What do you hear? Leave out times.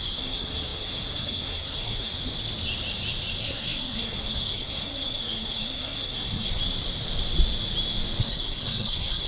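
Steady chorus of crickets trilling.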